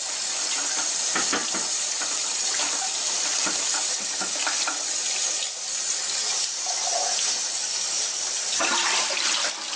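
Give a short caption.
Kitchen faucet running onto broccoli florets in a metal colander in the sink, with hands stirring and rinsing the florets, adding scattered clicks and splashes.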